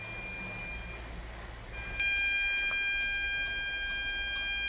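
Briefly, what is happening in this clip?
Steady low engine rumble of vehicles around a building site.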